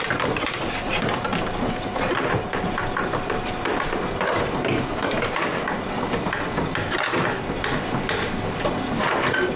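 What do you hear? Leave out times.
Lower front plastic panel of a washing machine being pushed and knocked back into place: irregular clicks and knocks of plastic on the machine's metal front as the panel is worked onto its mounting tabs.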